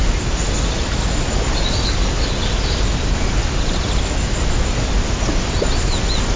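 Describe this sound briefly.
Outdoor background noise.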